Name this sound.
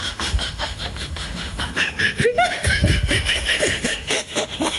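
laughter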